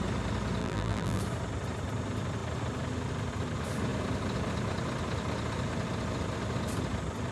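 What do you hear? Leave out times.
Scania R490 truck's six-cylinder diesel engine running steadily, driving the hooklift hydraulics as the lift arm moves.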